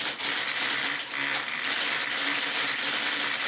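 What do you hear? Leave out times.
1977 IBM Selectric II electric typewriter.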